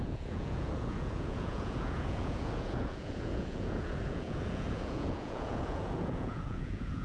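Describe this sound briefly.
Wind buffeting the microphone, a steady heavy rumble, with ocean surf washing behind it.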